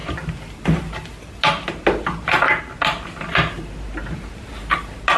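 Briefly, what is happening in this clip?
Irregular metallic clinks, taps and scrapes as the bar nuts are undone and a handmade metal chain cover is lifted off a Jonsered 2077 chainsaw.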